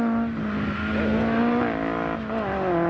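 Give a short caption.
Rally cars' engines revving hard and dropping off again and again as they are thrown around a tight course, with tyres squealing and skidding at times.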